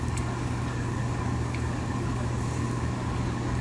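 Steady low hum of a restaurant's ventilation exhaust running over a haze of dining-room noise, with a couple of light clicks about a third of a second in.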